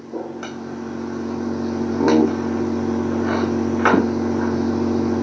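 A steady hum made of several fixed tones, swelling gradually louder, with a few brief short sounds breaking through about two and three and a half seconds in.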